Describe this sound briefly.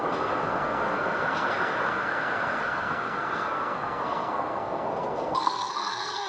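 A penguin colony calling in a dense, continuous chorus.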